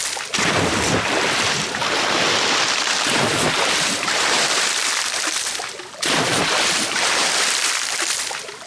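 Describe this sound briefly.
Ocean surf: waves breaking on a sandy shore, about ten in a row.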